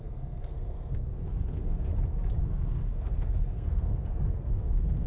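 Land Rover Discovery Sport climbing a dirt and gravel track: a steady low rumble of engine and tyres heard inside the cabin, growing a little louder about one and a half seconds in.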